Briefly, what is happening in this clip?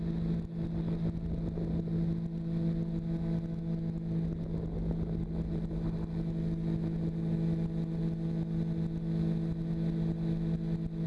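Weight-shift trike's engine and pusher propeller running at a steady, unchanging pitch in flight, with wind rush underneath.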